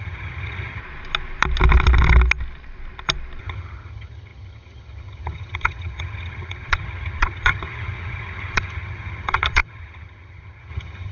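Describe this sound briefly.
Downhill mountain bike running fast over a dirt trail, with wind buffeting the helmet camera's microphone and tyre noise.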